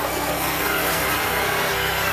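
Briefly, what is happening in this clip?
A 13-horsepower high-pressure sewer jetter running steadily under load while its rotating grenade nozzle blasts water through a clogged drain line, the engine's drone mixed with the hiss and spatter of the jet.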